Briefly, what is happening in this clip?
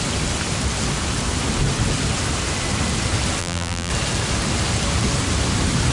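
Steady rain.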